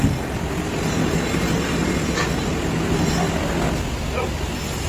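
A vehicle engine running steadily, a low rumble with a hum, with one short knock about halfway through.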